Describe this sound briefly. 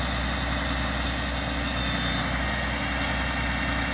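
Hi-rail truck's diesel engine running steadily at low speed as it creeps along the track.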